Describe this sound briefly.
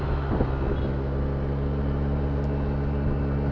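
Engine of the vehicle the camera rides on, pulling along the road.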